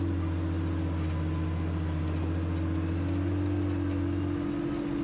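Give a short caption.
Diesel engine of a John Deere logging machine running steadily under work.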